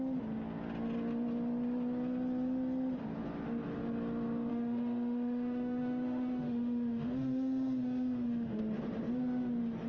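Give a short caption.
Ford Fiesta R2 rally car's engine running hard at high revs, heard from inside the cabin.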